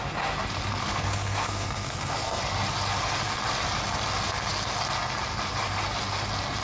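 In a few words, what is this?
frying food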